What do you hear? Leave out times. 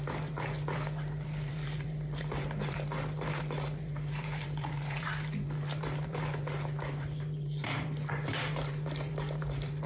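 Wire whisk stirring a thick, wet flour batter in a plastic bowl.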